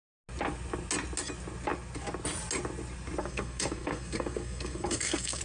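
A steel spoon clinking and scraping against a small iron kadai as cashews are stirred and fried in oil. The irregular sharp clinks, several a second, sit over a low steady hiss and start about half a second in, after a moment of silence.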